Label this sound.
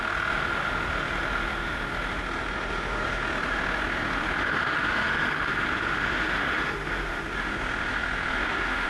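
engine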